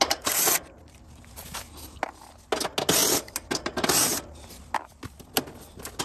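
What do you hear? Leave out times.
Cordless drill/driver backing out the sheet-metal screws on an outdoor air-conditioner condenser's service panel, running in several short bursts with metal scraping and rattling, over a steady low hum.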